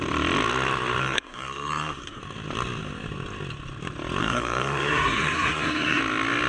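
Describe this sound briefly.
Dirt bike engine, heard from on board, revving up and down in several long surges as the bike rides over a rough field.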